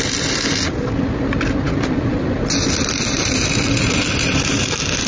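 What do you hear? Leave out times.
Electric welding arc crackling and sputtering steadily as a bead is laid on a steel part.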